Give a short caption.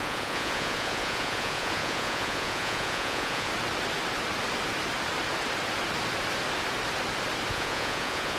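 Heavy rain falling in a steady hiss.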